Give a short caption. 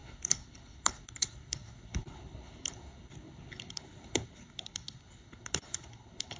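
Small plastic LEGO bricks and plates clicking as they are picked from a pile and snapped together by hand.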